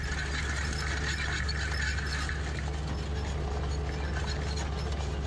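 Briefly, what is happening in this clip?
Oliver Super 77 tractor's six-cylinder engine running steadily under load as it pulls an IH 56 corn planter, with the planter's drive mechanism clinking and rattling close by in a fast, even clatter.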